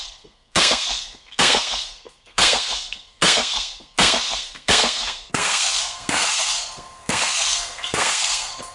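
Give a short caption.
Kalashnikov SR-1 semi-automatic .223 rifle firing a steady string of about nineteen shots.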